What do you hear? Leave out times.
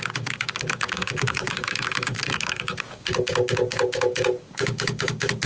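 Typing on a Keychron K5 SE low-profile mechanical keyboard with Gateron low-profile 1.0 Brown tactile switches and PBT keycaps, a fast clatter of keystrokes with short pauses.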